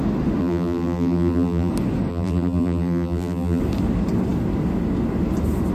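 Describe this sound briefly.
Steady road and engine noise inside a moving car's cabin, mostly a low rumble.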